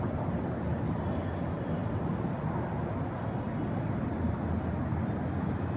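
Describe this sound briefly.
Steady outdoor city background noise: an even hum of distant traffic.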